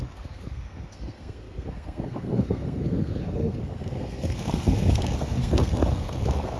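Wind buffeting the phone's microphone in uneven gusts, a low rumble that grows stronger about halfway through.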